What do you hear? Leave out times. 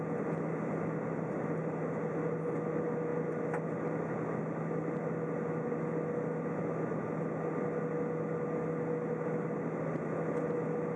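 Airbus A320 cabin noise during the approach to land: the engines and airflow make a steady drone, with a mid-pitched tone in it that fades and returns.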